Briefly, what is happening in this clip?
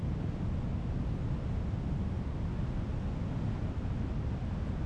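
Steady rushing of the Garonne river in flood, fast, churning water below the Bazacle weir, with wind buffeting the microphone.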